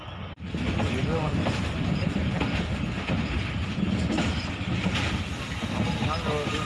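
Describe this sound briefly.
Running noise of a moving passenger train, heard from the side of a coach: wheels rumbling steadily on the rails.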